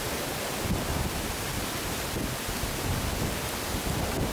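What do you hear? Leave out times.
Wind blowing across the camera microphone: a steady rushing hiss with uneven, gusty low buffeting.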